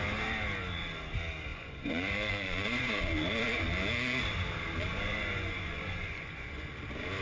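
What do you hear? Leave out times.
Kawasaki KDX200 two-stroke single-cylinder dirt bike engine under riding load.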